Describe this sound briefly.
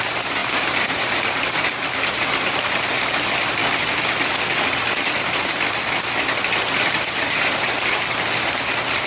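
Steady rain falling on palm and bamboo leaves and the ground, an even hiss of countless drops, with a steady low hum underneath.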